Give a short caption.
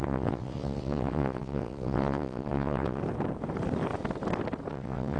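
Wind buffeting the microphone, with a four-wheeler ATV's engine running off in the distance.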